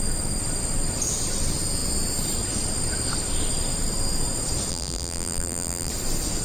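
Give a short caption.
Tropical rainforest insect chorus: a steady high-pitched drone at two pitches.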